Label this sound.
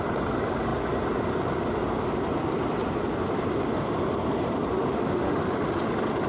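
tugboat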